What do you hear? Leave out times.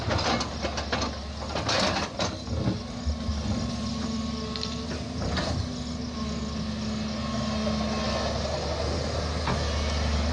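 JCB crawler excavator's diesel engine running steadily under load while its bucket digs into rocky earth, with repeated sharp knocks and clatters of the bucket and stones striking.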